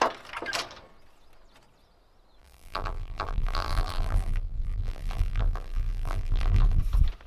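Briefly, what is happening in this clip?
Metal awning mechanism on a camper trailer clicking, ratcheting and scraping as the roll-out awning and its telescopic aluminium support legs are extended and set.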